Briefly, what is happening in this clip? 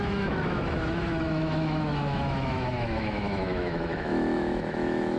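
Kawasaki KX65 two-stroke motocross bike engine revving hard, its pitch climbing and dropping back again and again as the throttle is worked.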